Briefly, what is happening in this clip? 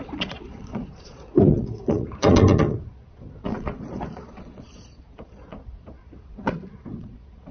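Scattered knocks and thumps of handling in a fishing boat.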